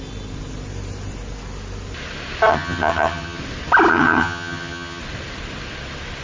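Vehicle horn giving three short toots, then a longer, louder blast about a second later, over steady engine and road noise.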